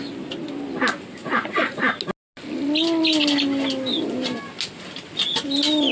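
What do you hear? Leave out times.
Ducks quacking.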